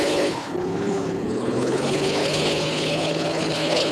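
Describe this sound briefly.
Drift car's engine revving hard while its rear tyres screech and smoke in a long sideways slide.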